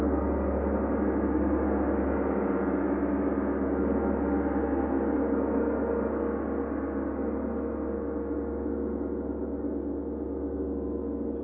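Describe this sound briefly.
Large tam-tam kept sounding with a soft mallet: a dense, sustained wash of many overlapping tones with no distinct strikes, swelling and ebbing slowly.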